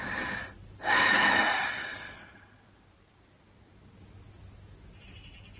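A woman breathes in, then lets out a long sigh about half a second in that trails away over a second or so.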